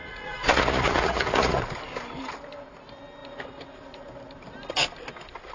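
Car collision: a loud crash about half a second in that lasts just over a second, then a single sharp knock near the end.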